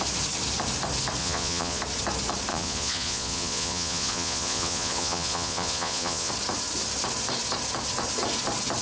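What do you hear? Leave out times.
Steady hiss of steam and gas burners from woks of mutton karahi boiling alongside pressure cookers.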